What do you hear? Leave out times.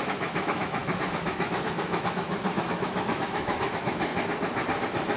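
A steam-hauled passenger train running away into the distance, its coach wheels clattering rhythmically over the rails.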